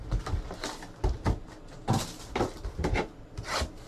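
Cardboard trading-card hobby box and its plastic wrapping being handled and torn open by hand: irregular crinkles, rubs and scrapes, several a second.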